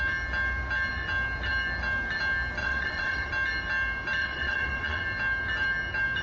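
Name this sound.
train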